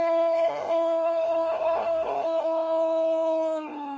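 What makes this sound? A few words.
commentator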